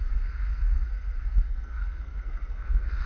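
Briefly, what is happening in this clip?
Wind buffeting a head-mounted action camera's microphone, a steady low rumble with a hiss over it, as the wearer moves over the snow.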